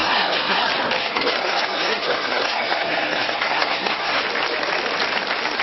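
Studio audience applauding steadily for several seconds, easing off slightly near the end.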